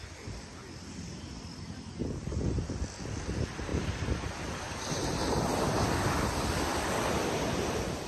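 Ocean surf breaking and washing up a sandy beach, swelling louder past the middle as a wave runs up the shore. Gusts of wind buffet the microphone, rumbling through it.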